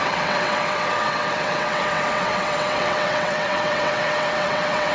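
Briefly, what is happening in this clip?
Britânia Dust Off 1000 W cyclone vacuum cleaner motor switched on for a quick test.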